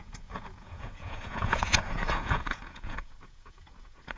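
Wind rumbling on the microphone aboard a small wooden boat, with knocks and a scraping rustle as a plastic fish cooler and its lid are handled, loudest about one and a half seconds in.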